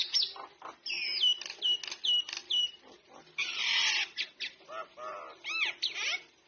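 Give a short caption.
Nias hill myna calling nonstop: a rapid run of loud whistles that slide up and down, sharp clicks and harsh squawks.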